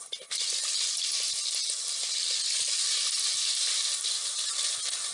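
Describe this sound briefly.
Beef cubes searing in very hot fat in a cast iron pot, sizzling loudly.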